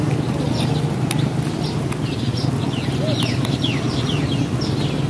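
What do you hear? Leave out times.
Birds chirping: many short, quick falling chirps, some overlapping, over a steady low hum.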